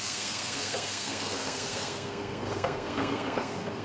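Vertical liquid-packaging machine running: a long hiss for about the first two seconds, then its mechanism clicking and knocking.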